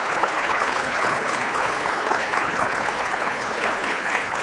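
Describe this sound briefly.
An audience applauding.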